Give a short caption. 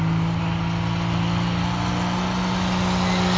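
Diesel pickup truck pulling a weighted sled at full throttle, its engine note climbing slowly through the pull and wobbling in pitch in the later part.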